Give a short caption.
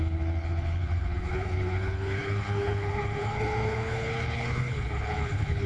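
2009 Kawasaki ZX-6R's 599 cc inline-four engine at high revs on a race track, its pitch rising and falling as the rider accelerates and brakes through corners.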